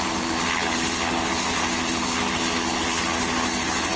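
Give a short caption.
Light turbine helicopter running on the ground with its main rotor turning, skids still on the pavement: a steady engine and rotor sound with several held tones that does not change.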